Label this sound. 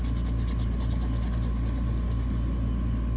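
scratch-off ticket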